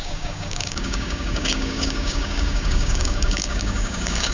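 Clear plastic shrink wrap crinkling and crackling with small irregular clicks as it is peeled off a cardboard phone box by hand.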